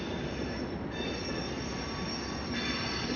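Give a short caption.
Passenger coaches behind a red SBB shunting locomotive rolling through station tracks, their wheels squealing in repeated high-pitched bouts over a steady rumble.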